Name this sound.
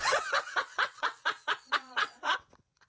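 laughter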